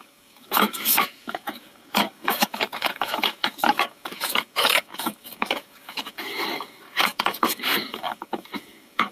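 Gloved hands handling and fitting the perforated sheet-metal cover of a Betamax power supply: irregular light clicks, taps and short scrapes of metal parts being worked into place.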